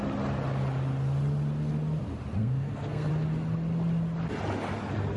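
Jet ski engine revving as it pulls away through the water: held steady, eased off about two seconds in, then opened up again with a rising pitch, and eased back near the end. Water rushing and spraying underneath.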